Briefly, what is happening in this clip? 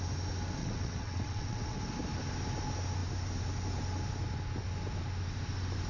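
Rescue boat's engines running hard with a steady low drone, heard from inside its cabin, with a thin steady high whine over it and the rush of water and spray along the hull.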